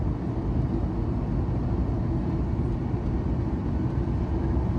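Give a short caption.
Cabin noise inside a Boeing 737-800 airliner.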